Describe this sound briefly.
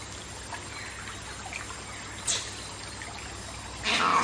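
Monkey screaming.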